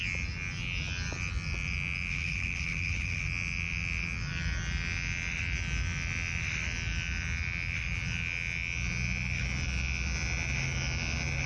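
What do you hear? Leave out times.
Cordless hair clipper buzzing steadily as it cuts short hair at the back of the head, worked over a comb.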